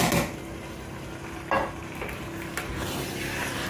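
A few sharp knocks of a can and wooden spoon against a stainless steel pot as chilli beans are emptied in: three close together at the start, another about halfway through. Then a wooden spoon stirring the mince filling over a faint sizzle.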